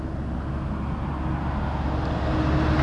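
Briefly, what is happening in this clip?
Highway traffic passing close by.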